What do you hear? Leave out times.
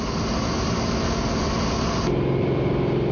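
Cessna 185's Continental IO-550 six-cylinder engine and propeller droning steadily in cruise flight, heard inside the cabin; the engine runs very smoothly.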